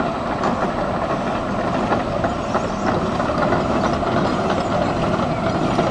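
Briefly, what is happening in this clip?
Shay geared steam locomotive working up the track, its exhaust chuffing in a quick, even beat over the clatter of its running gear and steam hiss. It grows steadily louder as it approaches and draws alongside.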